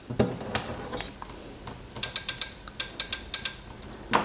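Metal test-probe tip scraping and clicking against a lead clipped to the circuit under test. A few scattered clicks come first, then a quick run of about a dozen small clicks in the middle, and a short duller knock near the end.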